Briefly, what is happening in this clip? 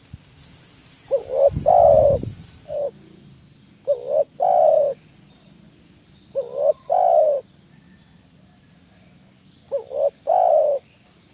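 Spotted dove cooing.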